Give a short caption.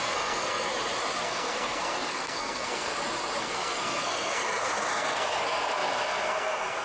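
Handheld hair dryer running steadily while blowing onto a plush teddy bear's fur.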